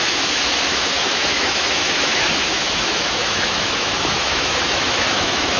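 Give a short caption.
Meltwater running over rocks and dripping from the roof inside a snow cave: a steady, even rush.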